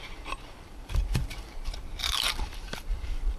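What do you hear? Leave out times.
Hatchet striking and splitting small sticks of firewood on a log chopping block.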